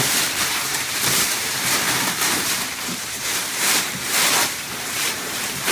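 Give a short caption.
Plastic wrapping on a vacuum-packed foam mattress crinkling and rustling as it is handled and pulled off.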